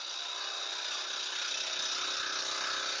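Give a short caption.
Carbide chisel cutting a spinning silver birch bowl blank on a wood lathe.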